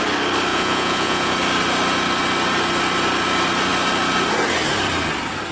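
ATV engine running steadily after about two and a half minutes of warm-up, with a steady whine over it that fades about four and a half seconds in, leaving the engine quieter.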